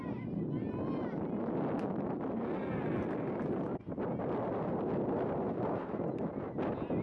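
Wind buffeting the camera microphone at a softball field, with high voices of players and spectators calling out and cheering. The sound breaks off sharply twice, where one game clip is cut to the next.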